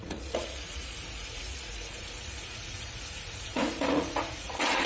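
Tomato, onion and red chilli masala sizzling in oil in a kadhai as its glass lid comes off. Near the end a wooden spatula stirs and scrapes the pan in a few loud strokes.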